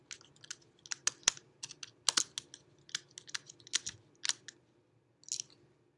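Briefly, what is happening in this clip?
Screwdriver tightening a brass terminal screw on a duplex electrical receptacle: a run of irregular sharp clicks and scrapes of the blade working in the screw head.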